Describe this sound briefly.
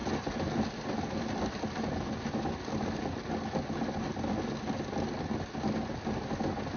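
Rain hitting a car's roof and windshield, heard from inside the car as a dense, steady patter.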